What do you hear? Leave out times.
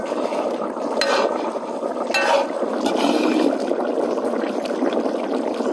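Uzbek pilaf boiling in a large kazan over a fire: rice and broth bubbling steadily, the liquid not yet absorbed. A few sharp clicks sound over it.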